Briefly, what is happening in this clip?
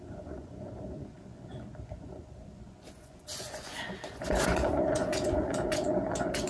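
A turntable spinning a freshly poured paint canvas, its bearings running with a steady rumble and faint hum.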